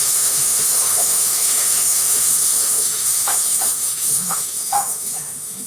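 Water running hard from a sink tap as a paint stencil is rinsed under it, with a few light knocks a little past halfway. The sound stops abruptly shortly before the end.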